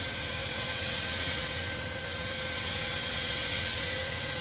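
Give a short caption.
Wire feeder of a flux-cored arc welding machine running, its drive rolls feeding wire off the spool.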